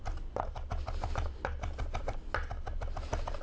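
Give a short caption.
Chef's knife chopping fresh herbs on a wooden cutting board: quick, even runs of sharp taps of the blade on the wood.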